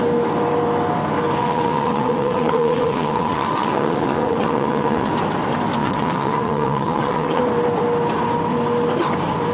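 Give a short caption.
Hitachi Zaxis 210F amphibious excavator running steadily under load.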